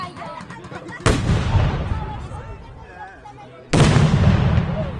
Lidzbark Warmiński, Bishops Castle, Battle - Napoleon's battle (part 2)
The biggest battle of Napoleon's east campaigne which took place in Warmia region (former East Preussia).